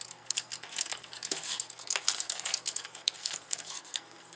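Small irregular clicks and rattles of a Transformers Alternators Shockblast toy's plastic parts being handled, as the head is worked up through the narrow gap in the hood.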